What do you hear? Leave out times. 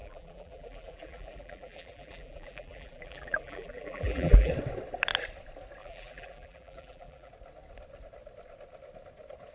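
Muffled underwater sound of a swimming pool as a dog paddles at the surface.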